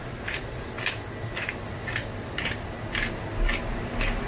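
Black pepper grinder twisted by hand, cracking peppercorns, with a short grinding click on each twist, about two a second.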